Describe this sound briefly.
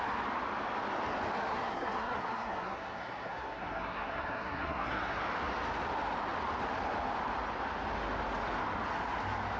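Road traffic noise with heavy vehicle engines running, swelling and easing as vehicles pass, with no siren sounding.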